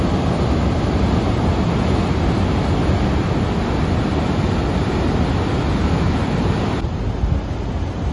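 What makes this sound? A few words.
waterfall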